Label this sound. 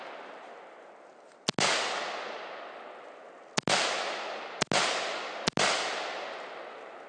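rifle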